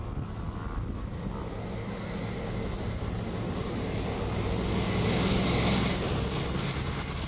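Leclerc main battle tank driving past at speed. Engine and tracks rumble with a high steady whine on top, growing louder to a peak about five and a half seconds in, then easing.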